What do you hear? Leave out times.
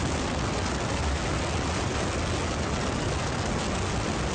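Wind rushing over the microphone of a sport motorcycle moving at highway speed: a steady, heavy low rush with no distinct engine note standing out.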